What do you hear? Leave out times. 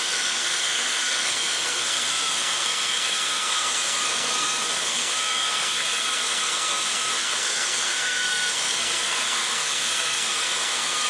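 Festool RS 2 E half-sheet orbital sander running steadily on a wooden drawer, its motor whine drifting slightly up and down in pitch.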